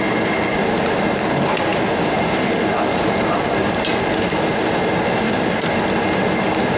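Marinated pork ribs and pork belly sizzling steadily on a wire-mesh barbecue grill, with a few faint pops.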